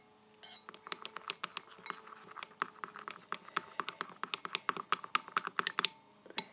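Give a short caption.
Rapid light clicking and tapping of small hard objects in two runs.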